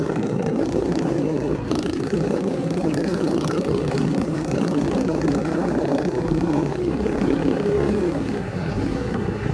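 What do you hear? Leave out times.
Racing kart's small single-cylinder engine running hard close to the microphone.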